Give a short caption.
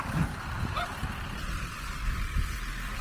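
Wind buffeting the microphone: an uneven low rumble.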